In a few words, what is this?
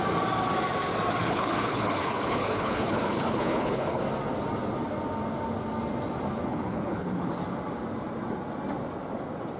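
fire engine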